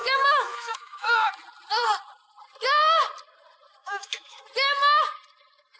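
A boy whimpering and crying out in pain: about six short, high-pitched cries, each rising then falling in pitch, the loudest about three seconds in.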